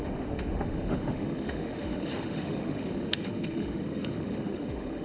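Steady low rushing of shoreline surf and wind at the tide pools, with scattered small clicks and taps.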